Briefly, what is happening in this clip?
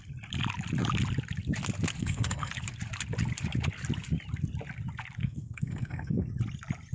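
Water splashing and lapping around a small wooden boat.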